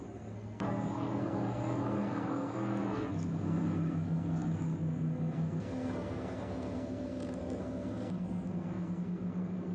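High-performance powerboat engines running at speed, a loud steady drone with a fast pulse in it. The sound changes abruptly every two to three seconds as the footage switches from one passing boat to the next.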